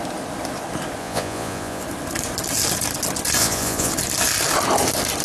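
Foil trading-card pack wrapper being torn open and crinkled, a rapid crackling rustle that starts about two seconds in and lasts about three seconds.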